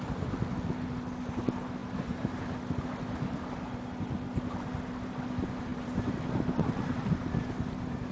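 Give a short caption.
Outboard motor of a small fishing boat idling with a steady low hum, with wind rumbling on the microphone.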